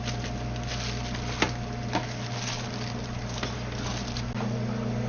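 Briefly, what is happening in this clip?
Thin plastic food-prep gloves crinkling and soft squishing as melon balls are handled and pressed onto shaved ice, with a few sharp clicks. A steady machine hum runs underneath throughout.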